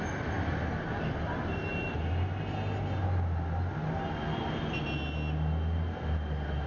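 Boeing 747-400's four jet engines on final approach with landing gear down, a loud steady rumble with a faint high whine.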